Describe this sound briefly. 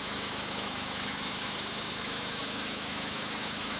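Wood-Mizer LT35 portable band sawmill running steadily, its engine driving the band blade through a cut along the log, with a constant hiss over the engine hum.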